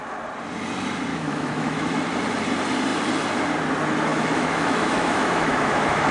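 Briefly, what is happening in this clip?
Audi A5 Cabriolet driving past on the road.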